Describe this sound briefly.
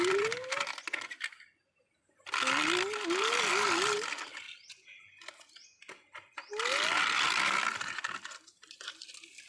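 A person imitating a car engine with the mouth: three buzzing "vroom" sounds. The first rises steadily in pitch.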